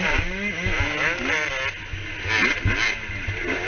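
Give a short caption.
Motocross bike engine revving hard and repeatedly, its pitch climbing and dropping again and again as the throttle opens and the gears change, over wind rush on the helmet camera.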